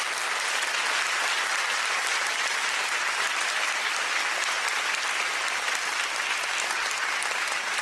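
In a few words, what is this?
applause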